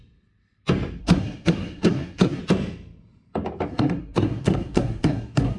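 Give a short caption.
Panel-beating hammer tapping against a steel dolly held behind the dented lower body-panel edge of a Toyota Land Cruiser, tapping the dent back out.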